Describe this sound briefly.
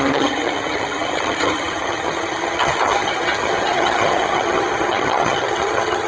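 Chichibu Railway 1000 series (ex-JNR 101 series) electric train pulling out of a station. Its traction motor whine rises slowly in pitch as it gathers speed, and the wheels click over rail joints.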